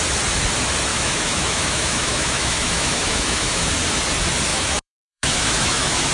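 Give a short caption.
Waterfall close by: falling water making a loud, steady rush.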